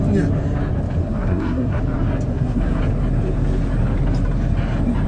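Steady low rumble of a coach bus running, heard from inside the passenger cabin.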